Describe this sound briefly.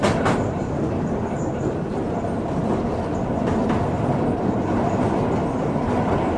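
Ueda Kotsu MoHa 5253 round-window electric railcar running, heard from a seat inside the car.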